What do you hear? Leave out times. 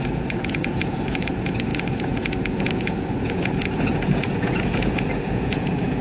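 Inside the cabin of a vehicle driving slowly: a steady low engine and road hum, with scattered light ticks throughout.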